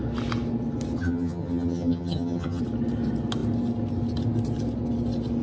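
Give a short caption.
Small, irregular clicks and scrapes of a driver adjustment wrench turning the screw in a golf driver's adjustable hosel, as the loft setting is changed. A steady low hum runs underneath.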